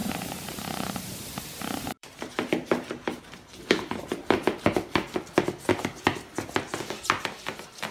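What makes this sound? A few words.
laughter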